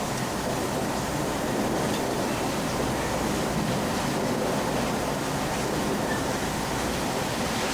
No., Fuqun Street, Xiangshan District, Hsinchu City, Taiwan - Chinese New Years Eve
Fireworks are heard from around the Fuqun Gardens community, as midnight approaches. Through the windows, Thello can be heard complaining about having her surgical site cleaned. Recorded from the front porch. Stereo mics (Audiotalaia-Primo ECM 172), recorded via Olympus LS-10.